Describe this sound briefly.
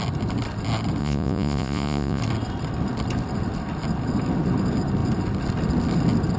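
Steady low rumble of a bicycle ride in city traffic, picked up by a handlebar-mounted camera's microphone: road and wind noise mixed with the engines of cars and vans alongside.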